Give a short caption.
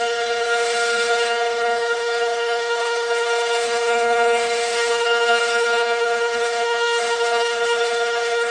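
ACA Cyclone 125 outdoor warning siren wailing loudly at a steady pitch, sounding for a routine siren test.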